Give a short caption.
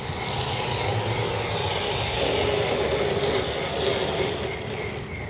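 Knife blade drawn along the edge of a steel ruler, slicing through tape on a glass-fibre wing skin.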